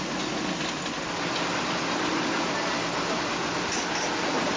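Steady rumbling cabin noise aboard a Scorpio 72 sailing yacht, with a light click about four seconds in.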